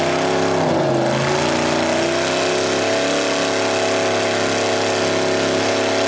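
Pickup truck engine revving hard while its tyres spin in deep mud without gaining traction. The pitch dips about half a second in, then climbs and holds steady at high revs.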